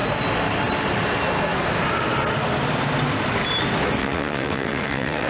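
Steady city-street noise, mostly road traffic.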